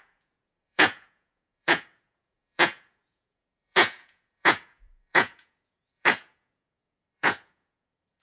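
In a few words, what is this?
langur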